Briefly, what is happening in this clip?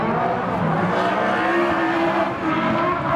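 Racing engines of off-road buggies and cars running hard on a dirt track, their pitch rising and falling as they accelerate and ease off.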